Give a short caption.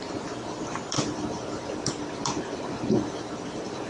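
Computer mouse clicking: scattered single clicks and quick double clicks, about a dozen in all, over faint room tone.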